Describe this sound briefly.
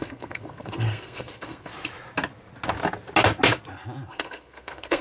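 Plastic snap clips of a monitor stand's base cover clicking and cracking as it is prised with a screwdriver and worked loose by hand: a run of irregular sharp clicks.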